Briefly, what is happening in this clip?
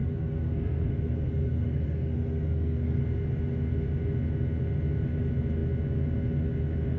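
Airliner's jet engines heard from inside the passenger cabin during the climb after takeoff.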